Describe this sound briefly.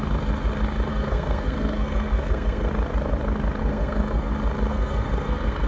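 AgustaWestland AW109S Grand twin-engine helicopter hovering, its rotor giving a steady, fast, even pulsing beat with a steady hum over it.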